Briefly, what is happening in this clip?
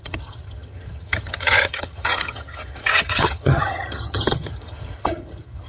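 Handling noises: light metallic clinks and scattered knocks as tools and a wood block are picked up and moved about.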